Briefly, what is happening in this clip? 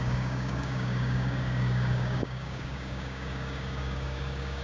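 Kubota crawler rice combine harvester's engine running steadily as the machine travels.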